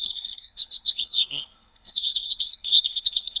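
Songbird singing a rapid, high chirping warble in four quick phrases with short pauses between them.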